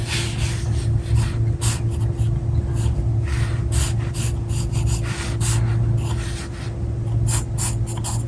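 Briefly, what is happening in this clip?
Wooden pencil scratching on drawing paper while sketching: faint quick strokes, with a few longer drawn-out strokes.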